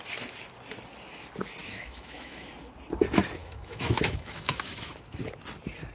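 Irregular footsteps crunching and knocking on rubble and broken floor debris as a person clambers into a derelict building, busier in the second half, with a couple of short grunts from the effort.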